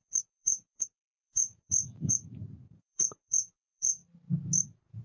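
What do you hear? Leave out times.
A cricket chirping very loudly.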